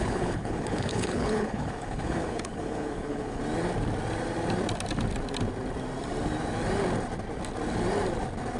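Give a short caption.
Arrma Mojave 6S RC truck's brushless electric motor and drivetrain whining, the pitch rising and falling again and again with the throttle, over the rattle and rumble of the chassis on rough ground.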